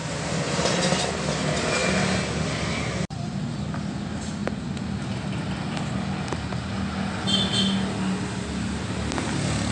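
Steady low outdoor rumble, broken off for an instant about a third of the way in, with a brief high chirp past the middle and a single click near the end.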